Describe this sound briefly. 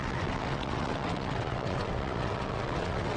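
Car driving in rain, heard from inside the cabin: steady engine and road noise with rain pattering on the car.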